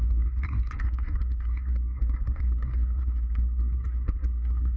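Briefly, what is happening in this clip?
Mountain bike riding down a dirt forest trail, heard through a bike-mounted action camera: a steady heavy rumble of wind and trail vibration on the microphone, with frequent small clicks and rattles from the bike over the bumps.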